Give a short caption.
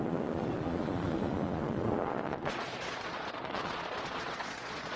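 Steady road noise and engine hum of a vehicle driving along an elevated road.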